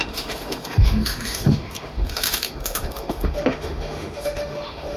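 Crisp potato chips crackling and crunching as they are handled and bitten, in scattered sharp clicks. Two dull thumps stand out, about a second in and just before two seconds.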